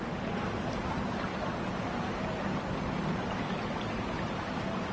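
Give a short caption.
Buoy-tender ship under way on a river: a steady engine hum under the rush of water washing along its hull.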